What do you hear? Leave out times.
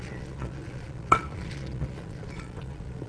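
Close-up chewing of a mouthful of pasta, with soft wet mouth sounds, over a steady low hum. Three sharp clinks of a metal fork and spoon against a ceramic plate.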